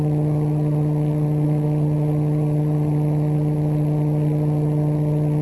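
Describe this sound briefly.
Steady electrical hum with a row of overtones, unchanging throughout.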